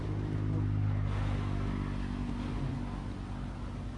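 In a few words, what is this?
engine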